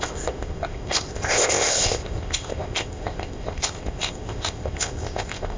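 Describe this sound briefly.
Close-miked eating of a sauce-glazed food: a steady run of wet mouth clicks and smacks from chewing.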